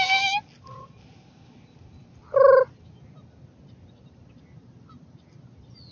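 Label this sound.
bird calls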